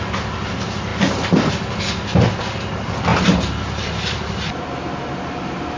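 A handful of knocks and thuds from books and papers being handled and set down on a wooden desk, with light rustling; the loudest thud comes about two seconds in. A steady low hum runs underneath.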